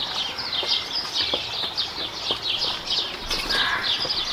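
Small birds chirping in a steady, dense chorus of short high chirps, about five a second.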